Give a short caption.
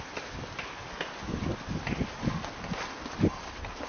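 Footsteps on a paved pavement, people walking briskly behind a trailing dog, with irregular clicks and knocks.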